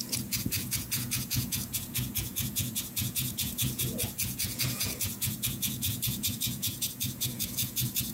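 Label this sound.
felting needle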